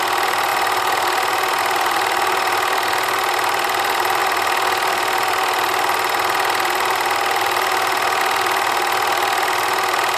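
8mm film projector running: a steady mechanical whir with a fast, even flutter that does not change.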